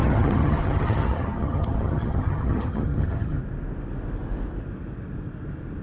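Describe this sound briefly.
Road traffic passing close.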